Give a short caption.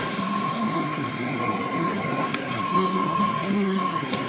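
Automatic car wash machinery running.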